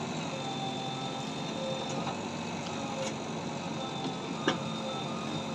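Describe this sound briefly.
JCB 3DX backhoe loader's diesel engine running steadily, with a hydraulic whine that wavers in pitch as the backhoe arm is worked.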